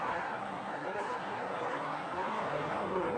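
Steady rush of heavy highway traffic, with cars and trucks passing close by and a faint engine drone about halfway through.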